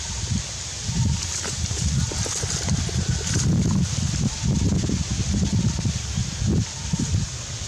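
Wind buffeting the microphone in uneven low gusts, loudest around the middle, with dry leaves rustling and crackling underneath.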